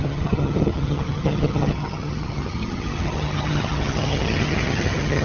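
Ford Transit Custom van driving past close by over cobblestones, its engine humming and its tyre noise swelling as it comes alongside about three and a half seconds in.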